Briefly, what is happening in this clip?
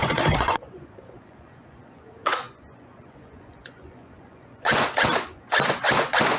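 Airsoft Umarex (G&G) MP5 electric gun firing full auto on its stock motor.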